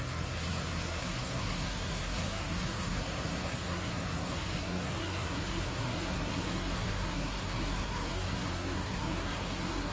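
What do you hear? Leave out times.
John Deere wheel loader's diesel engine running steadily, driving its front-mounted snowblower, with a continuous rush of snow blown up the chute into a dump trailer.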